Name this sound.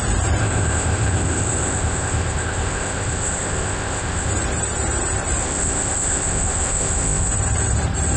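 cicada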